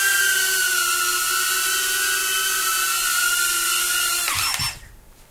Tiny Hawk 2 short flight
Timestamp YMD : 20220130
Recording equipment : Zoom H5 stock capsule mic
Description of the sound : TinyHawk 2 micro quadcopter flying, microphone set at waist level and I'm flying infront of it, more or less hovering.
Recorded indoor.
Hope you enjoy :)
quad, fpv, indoor, micro, drone, micro-quad